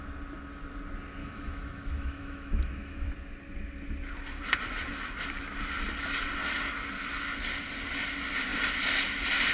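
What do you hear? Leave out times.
Fire hose nozzle spraying onto a burning pickup truck.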